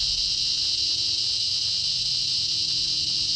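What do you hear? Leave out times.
Resonant cicada (Neotibicen resonans, formerly Tibicen resonans) calling: a loud, continuous, steady high-pitched buzz that does not break.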